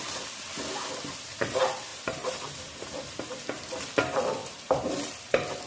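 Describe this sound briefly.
Scrambled eggs sizzling in hot oil in a honeycomb-textured frying pan while a wooden spatula stirs and scrapes them, knocking against the pan many times over a steady hiss.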